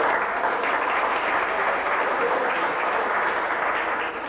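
Audience applauding, steady and then tailing off slightly near the end.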